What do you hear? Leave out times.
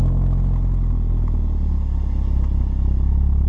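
Alfa Romeo Brera S 2.2 four-cylinder engine heard at the tailpipes through a stainless steel cat-back exhaust with the centre silencer removed and Prodrive back boxes.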